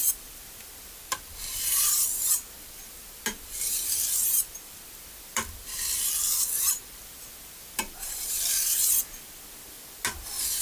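A knife blade stropped across a whetstone in alternating single strokes, one side then the other: about six soft rasping swipes roughly two seconds apart, each begun with a light click as the blade is set on the stone. These are final stropping strokes that take the burr off the edge.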